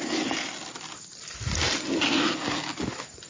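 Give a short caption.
Footsteps crunching and rustling through dry leaf litter, dead palm fronds and weeds, at an uneven walking pace.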